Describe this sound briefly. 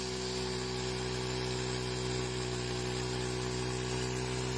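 Honda CD70 motorcycle's single-cylinder four-stroke engine running steadily at constant speed, belt-driving a tubewell pump, with water gushing from the outlet pipe into a concrete tank.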